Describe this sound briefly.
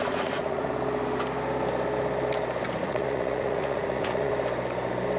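Bobcat 334 mini excavator running with a steady engine note and a held whine, with many sharp clicks and knocks from the machine throughout.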